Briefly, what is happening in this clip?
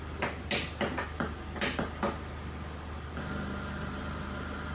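Videotape soundtrack noise: scattered sharp clicks.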